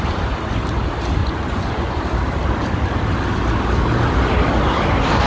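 Steady city street traffic noise with wind rumbling on the microphone, growing louder near the end.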